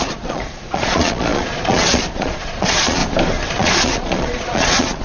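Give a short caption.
Water-powered vertical frame saw (oppgangssag) running.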